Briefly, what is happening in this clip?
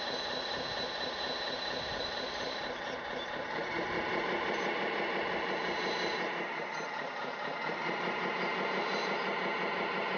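Kabolite 970 RC hydraulic excavator running, its hydraulic pump and motor giving a steady mechanical whine with a fast buzzing texture.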